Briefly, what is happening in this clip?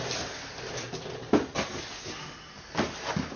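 Cardboard boxes being handled: a retail box sliding out of an upturned cardboard shipping carton, with rubbing and scraping of cardboard and a few knocks.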